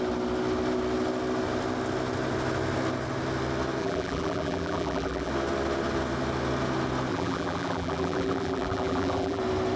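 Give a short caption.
Pocket bike's small engine revved hard and held at high revs during a burnout, its rear wheel spinning in dirt.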